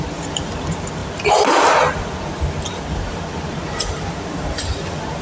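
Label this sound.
footsteps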